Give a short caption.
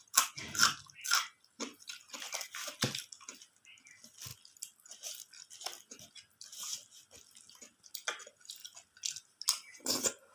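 Close-miked chewing and crunching of chaat topped with crisp sev.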